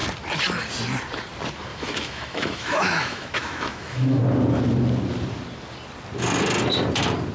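A teenage boy's effort noises, grunts and groans, as he struggles to walk on a leg that won't lift. There is one long held groan about halfway through and a harsh, breathy strain near the end.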